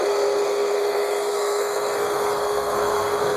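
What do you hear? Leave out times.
A CNC router's spindle router and a shop-vacuum dust collector running together, a loud steady whine and rush.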